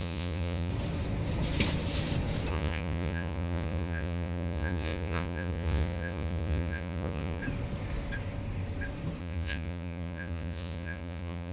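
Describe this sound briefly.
Hino S'elega HD highway coach heard from inside the cabin, its engine running with a low rumble as it slows in town traffic and comes to a stop.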